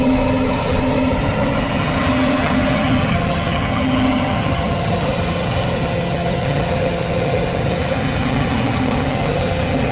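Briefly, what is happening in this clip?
Escorts Digmax backhoe loader's diesel engine running steadily as the backhoe digs, its note wavering slightly under hydraulic load.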